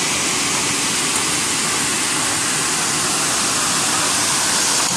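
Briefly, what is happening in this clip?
Air-blowing fans of a French-fry air-drying machine blowing over the mesh conveyor belt to cool the fries and strip off surface oil after frying.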